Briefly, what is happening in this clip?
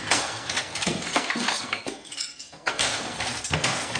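Repeated crashing and breaking impacts with glassy clinks, as things on a computer desk are smashed.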